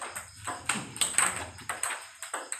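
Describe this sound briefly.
Rapid, continuous clicking of celluloid-type table tennis balls in multiball practice.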